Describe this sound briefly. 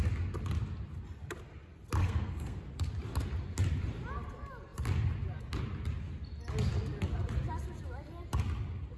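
Basketballs bouncing on a hardwood gym floor and smacking into hands as they are passed and caught, a quick run of short, sharp impacts throughout, with voices in the background.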